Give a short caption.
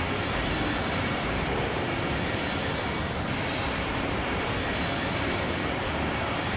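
Loud, steady industrial machine noise: a dense rushing hiss and rumble with faint high whines over it, changing little.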